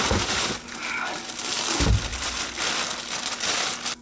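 Plastic wrapping crinkling and rustling as parts are pulled out of a cardboard box, with dull knocks just after the start and a louder one about two seconds in. The sound cuts off suddenly near the end.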